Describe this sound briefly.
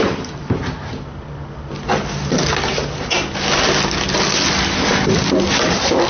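Cardboard box and a plastic-wrapped light being handled: scattered knocks and scrapes on the cardboard.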